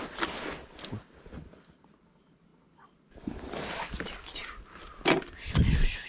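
Footsteps on river stones and clothing rustle as someone moves quickly in irregular bursts, with louder knocks and a heavy bump near the end. Crickets trill steadily underneath.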